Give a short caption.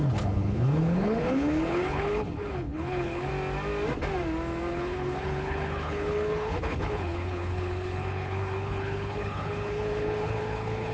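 Supercharged LS3 V8 of a 2004 Pontiac GTO, heard from inside the cabin.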